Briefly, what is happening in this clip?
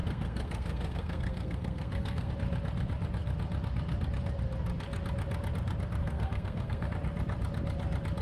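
John Deere Model A two-cylinder engine running with a fast, even popping exhaust beat, with a steady whine alongside.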